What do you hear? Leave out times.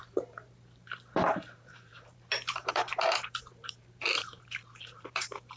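Close-miked mukbang eating sounds.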